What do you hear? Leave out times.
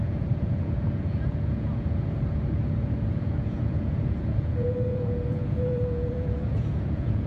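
Steady cabin noise inside a Boeing 787-8 climbing after takeoff.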